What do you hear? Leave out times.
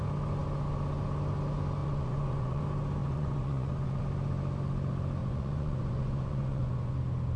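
Steady drone of a Cessna Turbo 182 Skylane's turbocharged six-cylinder engine and propeller at reduced power on final approach to land.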